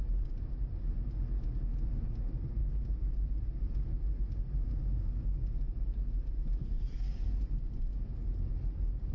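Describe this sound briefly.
Car driving, heard from inside the cabin: a loud, steady low rumble of engine and road noise.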